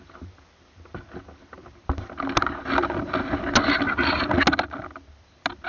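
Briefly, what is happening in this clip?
Water splashing and sloshing close to the camera, with scattered knocks and bumps from the camera being handled.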